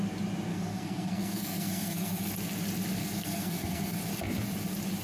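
Baby potatoes and carrots sizzling gently in olive oil in a frying pan over low heat, a steady frying hiss. A few faint clicks and one louder knock come about four seconds in.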